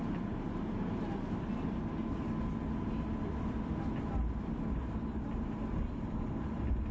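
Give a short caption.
Ride inside a moving tram: a steady rumble of wheels on rails with a low hum and a faint steady whine.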